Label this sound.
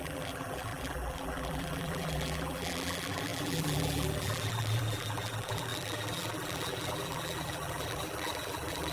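truck engine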